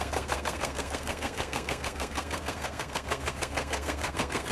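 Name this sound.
tumble dryer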